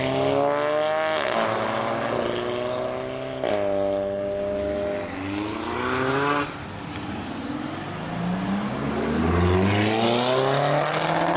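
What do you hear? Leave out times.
Volkswagen Golf R's turbocharged four-cylinder accelerating hard through the gears.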